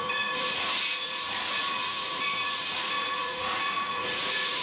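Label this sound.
steam locomotive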